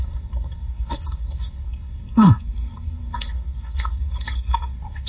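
A person chewing a mouthful of steak and rice bowl close to the microphone: wet, irregular clicks and small crunches, over a low steady hum. About two seconds in there is a short hummed 'mm' that falls in pitch.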